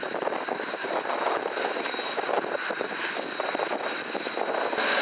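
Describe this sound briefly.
Kawasaki T-4 jet trainers' twin turbofan engines running as they taxi, a steady high whine over a rushing roar.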